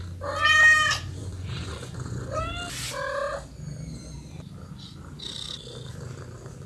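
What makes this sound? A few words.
cat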